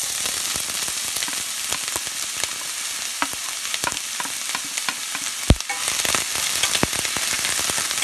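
Chopped onions sizzling in hot oil in a stainless steel pan, the sizzle starting as they are tipped in, then stirred with a wooden spatula. A steady hiss with many small pops and clicks, and one sharp knock about five seconds in.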